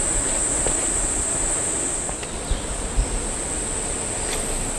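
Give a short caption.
Steady high-pitched drone of insects in the bush, unbroken throughout, with a few faint sharp clicks.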